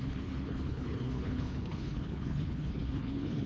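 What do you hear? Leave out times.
A procession of motorcycles riding past one after another at low speed, their engines running with a steady, loud rumble.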